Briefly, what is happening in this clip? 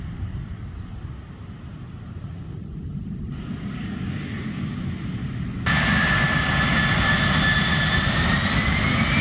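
Boeing 737 jet engines running at takeoff power, a loud steady roar that changes level suddenly several times as the footage cuts between takeoffs.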